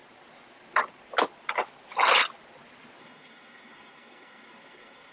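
Three short, sharp clicks within about a second, followed by a brief rustle.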